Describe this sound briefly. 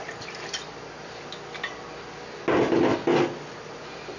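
Sake poured from a glass bottle into a small ceramic cup: scattered light trickling and dripping ticks.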